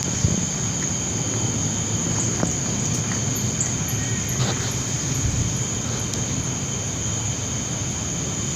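Night insects, crickets, trilling in a steady high drone, with a faint run of repeated high chirps, about two to three a second, through the middle and a low steady background rumble beneath.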